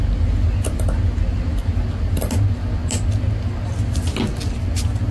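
Scissors snipping off the sides of a scalloped lace trim: a scatter of small, sharp snips and clicks at uneven intervals, the sharpest about two and a half seconds in.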